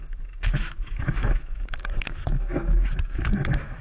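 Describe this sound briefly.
Handling noise from a small action camera being picked up and turned about: irregular knocks, clicks and scrapes over a low, uneven rumble.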